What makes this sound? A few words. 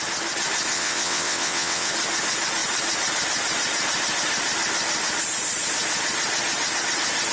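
sawmill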